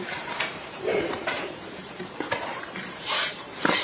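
Courtroom room sound: scattered soft knocks and rustling, with two short breathy hisses near the end.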